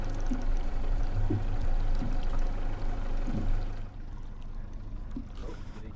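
Water washing and splashing around a small fishing boat's hull, over a low steady hum. About three and a half seconds in it drops quieter, leaving scattered light clicks and knocks.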